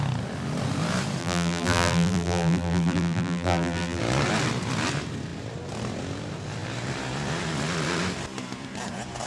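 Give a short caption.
Motocross bike engines revving hard on a dirt track, pitch rising and falling as the riders open and close the throttle through the corners and jumps.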